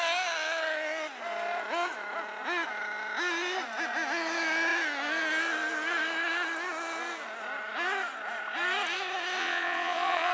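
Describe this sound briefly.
Small two-stroke nitro glow engine of a 1/8-scale RC car running at high revs, its pitch swinging up and down continually as the throttle is worked.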